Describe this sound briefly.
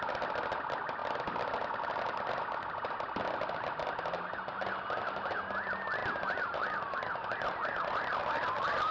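Police car sirens running loud and continuously in a fast warbling yelp.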